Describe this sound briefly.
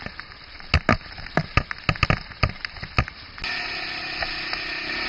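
Irregular sharp knocks and clacks of a vehicle and its mounted camera being jolted over a rough dirt trail, over a steady low hiss.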